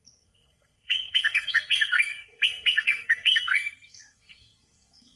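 A bulbul singing two quick phrases of loud, falling whistled notes, one after the other, about a second apart.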